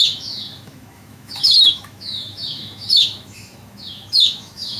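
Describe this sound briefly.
A caged kecial kuning (Lombok white-eye, 'pleci Lombok') calling in a fast, unbroken run of short, high, sharp chirps, mostly in quick groups of two to four. This is the energetic 'gacor' calling that keepers play to get other white-eyes to answer.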